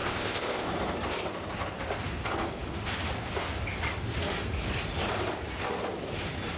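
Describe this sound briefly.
Loaded freight train of high-sided sliding-wall covered wagons rolling past close by: a steady rumble of wheels on rail with frequent clicks and clacks from the wheelsets crossing the track.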